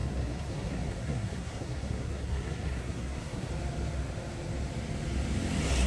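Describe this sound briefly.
Diesel engine of a FAW JH6 tractor truck running steadily while driving, heard from inside the cab, with road noise.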